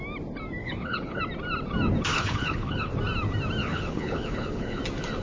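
Gulls calling over and over in quick repeated cries, each dipping and rising in pitch, over a steady low rush of noise. A low whoosh swells about one and a half seconds in, and a high hissing buzz starts near the end.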